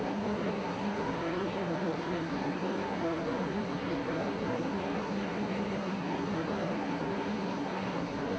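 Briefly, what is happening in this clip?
A steady loud hum with fixed tones fills the first two thirds.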